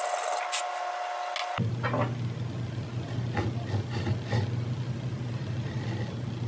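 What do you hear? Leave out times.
A small hand file rasping back and forth across the plastic top rail of an air pistol, cutting a shallow groove.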